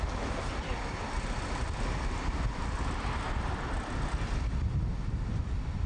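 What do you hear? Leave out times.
Tram running along the track: a steady low rumble of wheels on rails and running gear.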